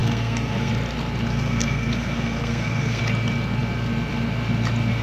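Steady low mechanical hum, like a running motor, with faint scattered clicks and crinkles of aluminium foil as hands pick rice off it.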